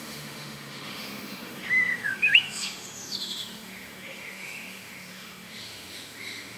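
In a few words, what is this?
bird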